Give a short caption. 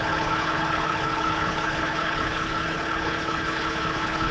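A tow truck's engine idling steadily, with a steady whine held over the low running sound.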